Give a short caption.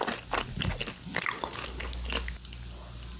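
Close-miked biting and chewing of crisp, breaded Korean fried food (twigim) in the mouth: dense, irregular crunches and crackles.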